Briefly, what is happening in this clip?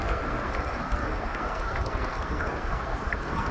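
Steady rush of river current flowing and rippling.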